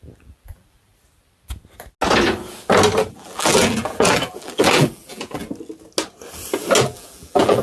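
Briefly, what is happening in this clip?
Irregular footsteps and knocks over debris and junk.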